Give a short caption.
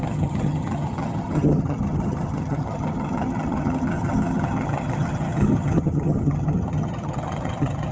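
MTZ-82 tractor's four-cylinder diesel engine running steadily, swelling briefly a few times as the front loader lifts and sets down a round hay bale.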